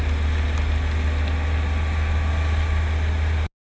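Fiat Grand Siena sedan driving: a steady low drone of engine and road noise that cuts off abruptly near the end.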